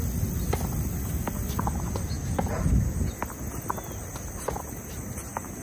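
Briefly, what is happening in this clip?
Tennis balls being struck with rackets and bouncing on a hard court in a back-and-forth drill.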